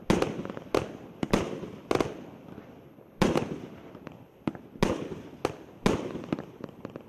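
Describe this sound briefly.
P8081 'Kosmicheskaya Bitva' 36-shot, 1.25-inch fireworks cake firing in sequence: a loud, continuous run of sharp launch reports and bursts, often close together.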